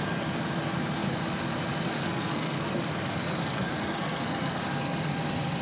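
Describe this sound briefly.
Steady ventilation and air-conditioning hum in a parked Boeing 737-800 flight deck with its engines shut down, carrying several faint steady tones.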